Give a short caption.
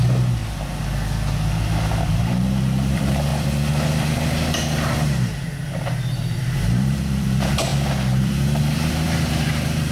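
Off-road SUV engine crawling over rocks.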